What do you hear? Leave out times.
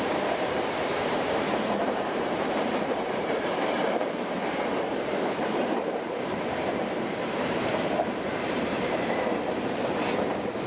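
Freight cars of a long mixed freight train rolling past at track speed: a steady noise of steel wheels on rails with faint repeated clicks.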